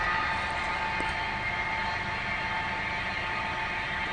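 Dixon CQ6236×1000 engine lathe running on a trial run without cutting. The headstock gear train gives a steady hum with a few held high tones.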